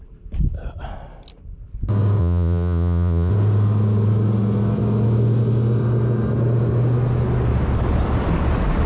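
Twin 225 hp outboard motors running a fishing boat at speed: a steady engine drone over the rush of the wake and wind, starting suddenly about one and a half seconds in. The engine note shifts near the end.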